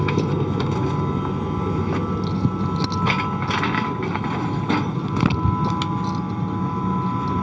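Steady hum of the International Space Station's cabin fans and equipment, with a few thin steady tones. Several knocks and clicks come from someone moving through the modules, the sharpest about five and a half seconds in.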